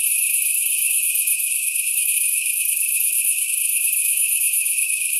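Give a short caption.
Chorus of cicadas singing: a steady, high-pitched buzz that never lets up.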